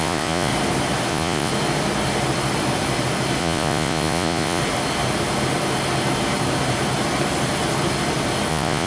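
Steady mechanical hum and hiss of a ventilation unit running, even throughout with no separate sounds.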